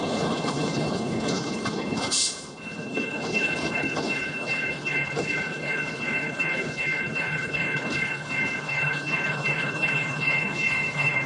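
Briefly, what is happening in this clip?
A diesel locomotive rumbling and its wheels clattering over the rails as it passes close by.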